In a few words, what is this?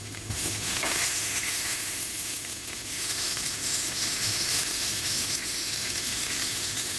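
frying bacon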